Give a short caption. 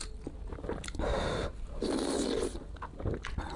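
Close-miked eating sounds: wet chewing and mouth clicks from a mouthful of noodle soup.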